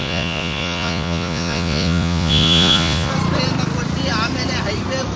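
Men talking over the low rumble of a passing motor vehicle, which swells and is loudest about two and a half seconds in, with a brief high-pitched tone at the same moment.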